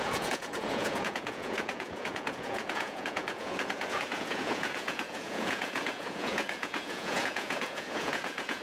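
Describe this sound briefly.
A 3TE10M three-section diesel locomotive passes hauling a freight train.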